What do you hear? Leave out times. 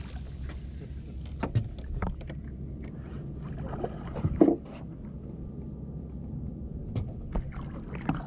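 Boat's engine idling with a steady low hum.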